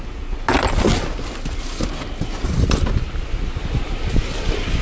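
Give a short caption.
Steel garden ornaments clinking and clattering as they are pulled out of a skip and handled.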